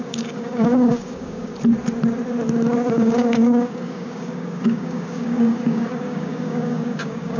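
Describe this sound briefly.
Honeybees buzzing in flight around opened hives, a steady hum that swells louder now and then as bees fly close by. A few short knocks of wooden hive boxes being handled come through the buzz.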